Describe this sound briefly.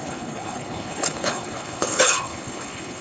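Plastic spatula scraping and tapping in a frying pan while food is served from it onto a plastic plate: soft scrapes and scattered clicks.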